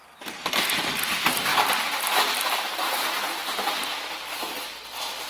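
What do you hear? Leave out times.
Metal drum clattering as it rolls down a ramp and across the ground.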